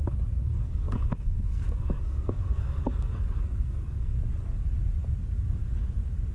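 Low, steady rumble of wind buffeting the camera microphone, with several light clicks and taps of handling in the first three seconds.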